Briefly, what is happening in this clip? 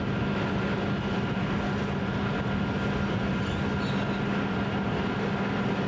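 Steady engine drone of running machinery, a low hum with several held tones above it.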